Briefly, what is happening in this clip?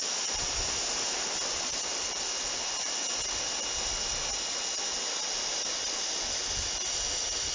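Electric pressure washer running with its zero-degree jet hissing onto concrete: the motor and pump start suddenly and spin up to a steady high whine.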